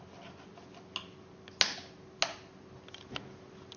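Scattered light plastic clicks and taps as the power cord's strain reliever is pressed into its slot in an electric iron's plastic housing, with two sharper clicks a little under two and about two and a half seconds in.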